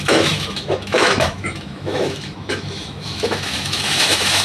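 Three loud, sharp knocks or clatters in the first second and a half, a few smaller ones after, then a steady hiss that grows louder near the end.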